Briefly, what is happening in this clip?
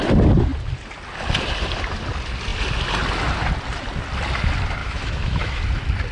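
Wind buffeting the microphone, with small lake waves lapping against the rocky bank.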